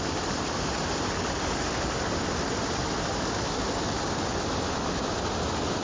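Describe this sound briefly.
Pond outlet waterfall running high after heavy rain.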